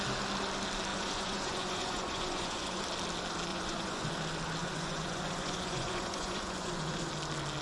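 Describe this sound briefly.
Lyric Graffiti e-bike ridden on a wet road: a steady hiss of tyres on wet pavement and wind, with a low hum whose pitch drifts slightly.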